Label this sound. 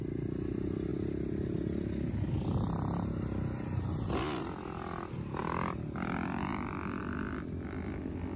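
dirt bike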